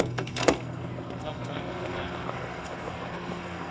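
A quick run of sharp clicks and knocks in the first second, over a steady low hum, followed by an indistinct background murmur.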